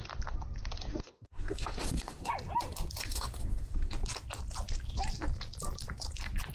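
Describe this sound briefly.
Rabbits crunching raw carrot.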